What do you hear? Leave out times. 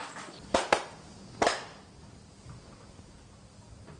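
Hand claps of Shinto shrine worship.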